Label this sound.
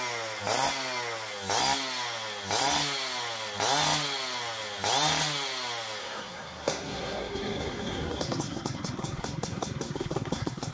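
motorcycle exhaust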